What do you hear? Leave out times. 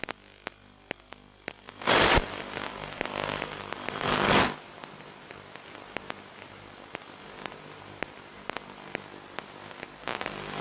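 Crackling radio static in an analog FPV downlink.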